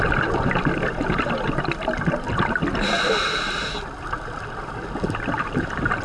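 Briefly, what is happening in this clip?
A scuba diver's regulator breathing underwater.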